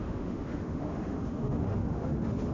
cracking ice of the frozen spree river, some joggers, dry leaves of a tree rustling in the wind, distant drone from the power station klingenberg
the city, the country & me: january 26, 2014